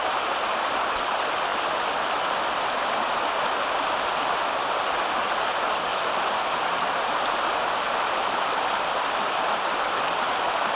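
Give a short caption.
River water rushing past in a steady, fairly loud wash.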